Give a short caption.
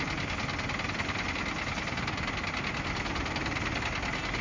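A diesel engine running steadily, with a faint steady high whine over it, while a forklift is lifted and lowered by crane.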